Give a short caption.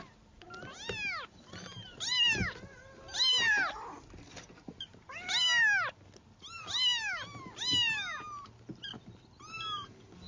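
Persian kittens mewing over and over.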